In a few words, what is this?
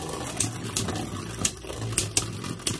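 spinning top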